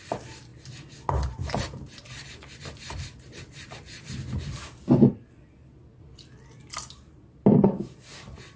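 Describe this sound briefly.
Wooden spoon stirring and scraping flour and water into a thick frying batter in a stainless steel bowl: a fast, continuous rasping.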